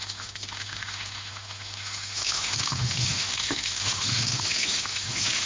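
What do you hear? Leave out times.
Water running steadily from a tap onto a plate of cut beef tail pieces as they are rinsed by hand.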